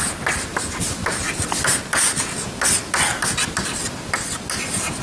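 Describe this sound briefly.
Chalk writing on a chalkboard: a run of irregular sharp taps and scratches as letters are stroked out.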